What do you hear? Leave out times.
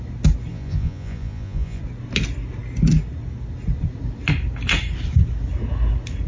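Light, scattered clicks and taps of small metal and plastic carburetor parts being handled and fitted together by hand.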